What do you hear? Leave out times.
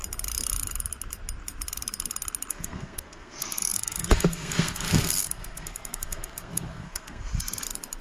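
Shimano Stella spinning reel clicking and ratcheting as its drag and gears work against a hooked trout on a light spinning rod.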